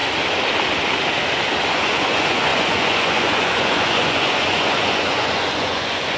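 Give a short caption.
A small rocky stream running and splashing over stones, a steady rush of water.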